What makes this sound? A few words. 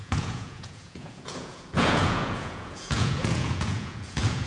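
thumps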